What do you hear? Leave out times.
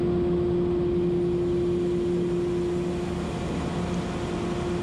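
Mobile grain-rolling lorry running steadily, sucking barley from the heap through its intake hose and rolling it, with a constant machine hum over the rush of grain and air.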